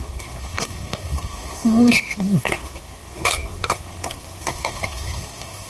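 Chopsticks and utensils clicking and tapping against bowls, plates and a grill pan in repeated sharp clicks. A short voiced sound with a wavering pitch comes about one and a half seconds in.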